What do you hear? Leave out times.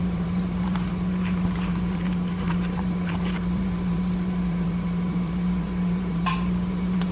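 A steady low hum, like a fan or appliance motor.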